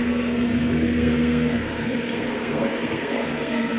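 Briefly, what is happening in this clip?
Steady machine drone of a motor running on a concrete floor job.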